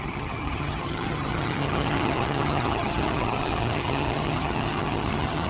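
Diesel tractor engine running hard, revving up a little about a second or two in, then holding steady.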